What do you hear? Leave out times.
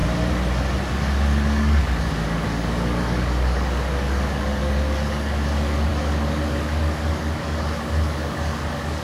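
An engine running over a steady low rumble.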